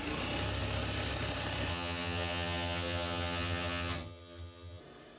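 Pfaff 463 industrial single-needle lockstitch sewing machine stitching a strip of binding onto canvas at a steady speed, with a low motor hum under the needle noise. It stops abruptly about four seconds in.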